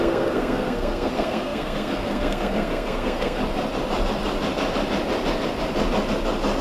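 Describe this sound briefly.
Chime whistle of a distant 2-8-0 steam locomotive echoing across a valley.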